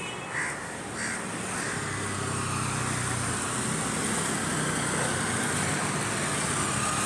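Street traffic: a two-wheeler's small engine running as it passes below, over a steady hum of traffic, with two short sharp sounds about half a second in.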